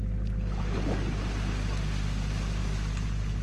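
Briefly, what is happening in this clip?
Mini excavator's diesel engine running steadily, with water churning and splashing as the bucket stirs through the flooded stream.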